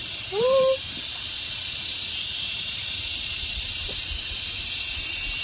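Steady, high-pitched chirring of insects in the fields. About half a second in there is one short rising chirp.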